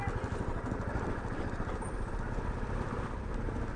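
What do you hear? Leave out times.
Royal Enfield single-cylinder motorcycle engine running steadily at low speed, its even exhaust beat picked up by a helmet-mounted camera.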